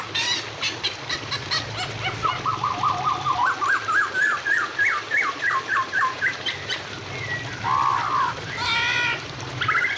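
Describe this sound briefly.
A poksay hongkong laughingthrush singing loud, varied whistled phrases: fast runs of repeated notes, up-and-down slurred whistles and short trills. Flowing water runs steadily underneath.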